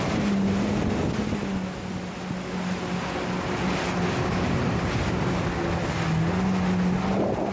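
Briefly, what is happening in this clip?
Motorboat engine running at speed, its hum shifting slightly in pitch, under the rush of water along the hull and wind on the microphone.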